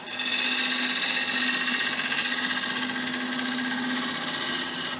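A bowl gouge cutting the outside of a spinning acacia bowl blank on a wood lathe: a continuous hissing cut of about five seconds that starts and stops sharply, with the lathe's motor hum running steadily underneath.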